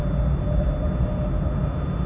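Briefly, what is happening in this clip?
Boeing 777 auxiliary power unit, a small gas turbine in the tail cone, running with a steady low rumble and a thin, steady whine above it.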